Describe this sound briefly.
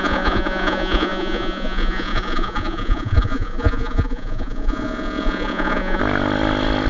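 Single-cylinder four-stroke pit bike engine at race pace, its pitch repeatedly climbing as it revs hard and dropping away as the throttle closes or the gears change. Low wind buffeting and knocks from the rough dirt track run underneath it.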